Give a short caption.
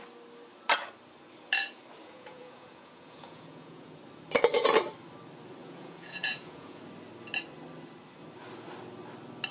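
Spoon and fork clinking against a plate in scattered sharp clinks.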